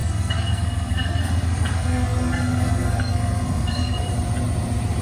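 Norfolk Southern freight train rumbling steadily past a grade crossing, with a bell dinging over and over.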